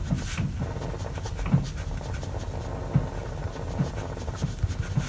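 A pen writing on paper: faint, irregular scratches and light taps of the pen strokes.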